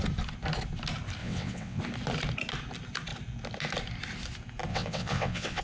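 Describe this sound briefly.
Irregular clicks and taps of a silver plastic steering-wheel trim bezel being handled, lined up and pressed onto its snap clips.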